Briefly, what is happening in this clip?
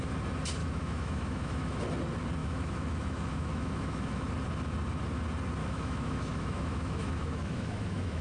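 2002 Blue Bird CS transit bus under way, heard from inside the cabin: its Cummins ISC inline-six diesel runs with a steady low drone through the Allison B400R automatic transmission.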